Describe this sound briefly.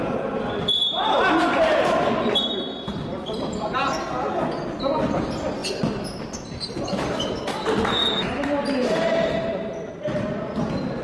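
Basketball game sound in an echoing gym.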